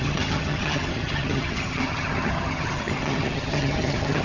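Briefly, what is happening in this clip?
Passenger carriages rolling past with a steady rumble, wheels clacking over the rail joints.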